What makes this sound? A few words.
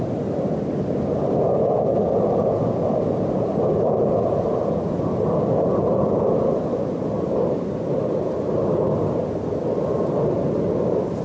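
wind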